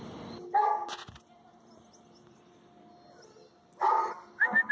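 Gaddi and Bhutia dogs barking during play: one bark about a second in, another at about four seconds, then a quick run of high-pitched yaps near the end.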